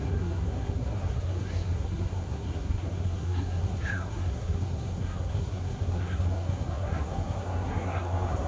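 Gulls giving short, scattered, faint calls over a steady low rumble, with a broader hiss building near the end.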